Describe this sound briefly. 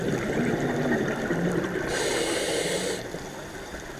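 Scuba diver breathing through a demand regulator underwater.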